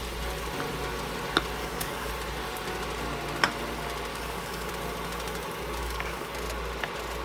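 Butter and minced garlic sizzling in a nonstick wok, over a steady low hum, with a few sharp clicks of a spatula against the pan, the loudest about three and a half seconds in.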